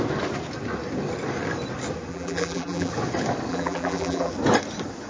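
Dubs 0-4-0 crane tank steam locomotive passing close by, its running gear clanking and clicking unevenly, with a few sharper knocks near the end.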